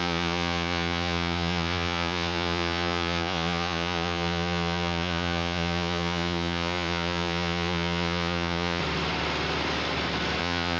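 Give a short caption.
Massey Ferguson 385 tractor's four-cylinder diesel engine running steadily under load while pulling a heavily loaded sugarcane trailer.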